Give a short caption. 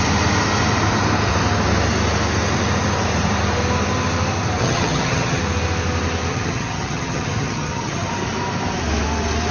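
Caterpillar hydraulic excavator's diesel engine running as it digs: a steady low drone that swells and eases a little, with faint whining tones over it.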